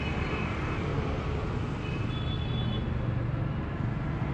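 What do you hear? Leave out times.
Busy street traffic: scooters, motorbikes and cars passing on a city road, a steady wash of engine and tyre noise with a few short high tones now and then.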